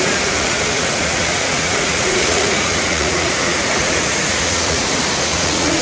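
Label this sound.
floodwater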